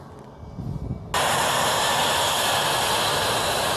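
Jet engines of an F-22A Raptor taxiing: a low rumble at first, then a sudden jump, a little over a second in, to a loud, steady jet roar and hiss.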